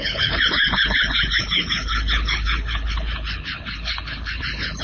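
Rapid bird-like chirping, about five short high calls a second, fading in the second half, over a low steady hum.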